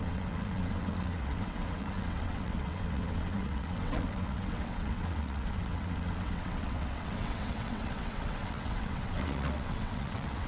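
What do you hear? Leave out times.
Heavy diesel engines running steadily: a CAT log loader working its grapple beside an idling Kenworth T800 logging truck. A few faint knocks come through as logs are handled.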